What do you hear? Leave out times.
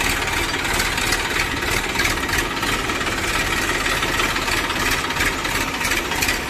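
Massey Ferguson 1035 tractor's diesel engine running, heard from the driver's seat.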